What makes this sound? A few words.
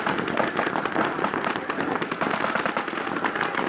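paintball marker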